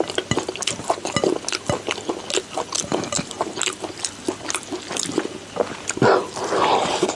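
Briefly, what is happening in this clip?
A person chewing a mouthful of rice and side dishes close to the microphone, with wet mouth sounds and repeated sharp crunches, a few of them much louder.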